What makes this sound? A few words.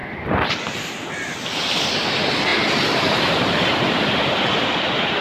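ocean waves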